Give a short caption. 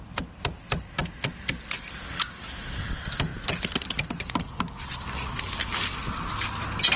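Hammer blows knocking the old rusted angle-iron lintel loose from the brickwork.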